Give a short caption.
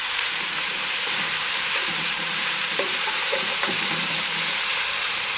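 Mushrooms, onions and diced bacon frying with a steady sizzle in a cast-iron Dutch oven, stirred with a wooden spatula.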